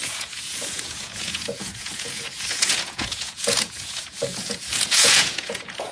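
A hand iron sliding and rubbing over silicone release paper laid on a thin rice paper painting, a dry scraping rustle as the paper is dry-mounted onto its backing. About five seconds in comes a louder crinkle of the paper sheet being handled.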